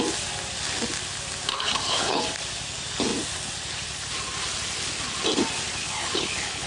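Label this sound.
frying food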